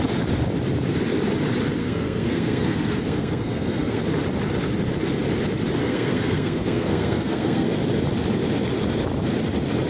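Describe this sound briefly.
Heavy water pouring steadily over a dam's lowered flap gate and down the concrete spillway: a loud, even, deep rush of falling water. The gate is releasing the reservoir's surface layer to flush floating debris.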